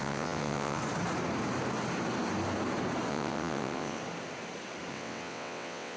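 Steady loud machinery noise, a rushing hiss over a low hum, easing somewhat about four seconds in.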